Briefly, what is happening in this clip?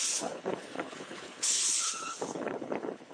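Air brakes on an NJ Transit train hissing in three short, sharp bursts of released air, with clunks and rumbling from the train between them.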